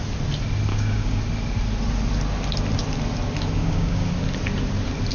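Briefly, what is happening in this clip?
Labrador puppies wrestling and mouthing each other on carpet: small chewing and scuffling sounds.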